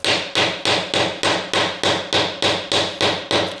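Light hammer taps driving a steel-backed bush into the bored end boss of a milling vice body: a steady run of about fourteen even taps, three or four a second. The bush is starting to bind in its bore.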